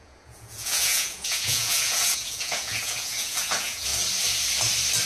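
Pointed gourd (potol) pieces dropped into hot oil in a kadai begin sizzling about half a second in. The frying sizzle then runs steady and loud, with a few knocks of a spatula against the pan as the pieces are turned.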